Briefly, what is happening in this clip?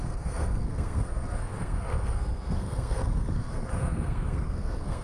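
Fishing boat engine running hard at cruising speed: a loud, steady rumble mixed with rushing water and wind.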